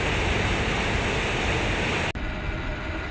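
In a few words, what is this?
traffic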